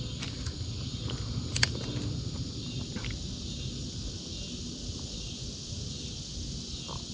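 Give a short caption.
Steady, high-pitched chorus of evening insects, with a few scattered short knocks and clicks.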